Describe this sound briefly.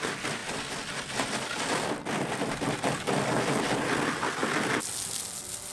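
Garden hose spraying water hard onto the ground and pavers.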